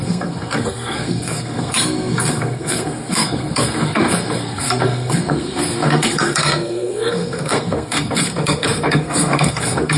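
Ratcheting combination wrench clicking in irregular runs as a snowmobile ski bolt is turned in, with a few louder clicks.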